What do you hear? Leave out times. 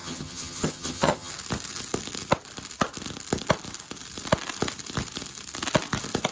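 Fireworks crackling.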